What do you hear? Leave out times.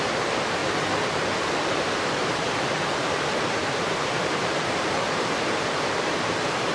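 Fast spring-fed stream rushing over rapids and riffles: a steady, full roar of moving water.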